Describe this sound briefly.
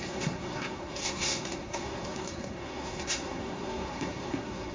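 Light clicks and clatter of pipette and plasticware being handled on a lab bench.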